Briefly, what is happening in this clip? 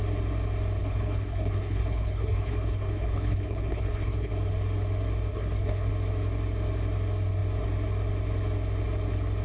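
The Four Winns 21 cuddy cabin boat's engine running steadily at towing speed: a loud, constant low drone that does not change, with water rushing in the churning wake.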